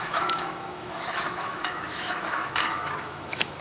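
Light metallic rubbing and small irregular clicks of a disc brake rotor and threaded adapter being screwed by hand onto a bicycle hub's freewheel threads as the spoked wheel is turned, with a few sharper clicks in the second half.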